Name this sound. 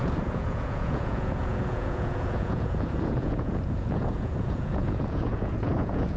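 wind noise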